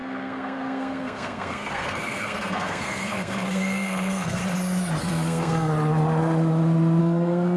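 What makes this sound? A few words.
rally car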